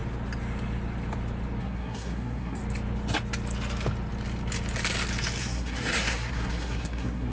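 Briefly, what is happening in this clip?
Steady low hum of a car cabin with the engine running.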